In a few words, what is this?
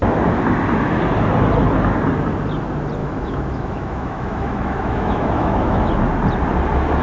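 traffic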